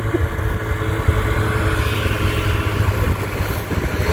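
Snowmobile engine running fairly steadily.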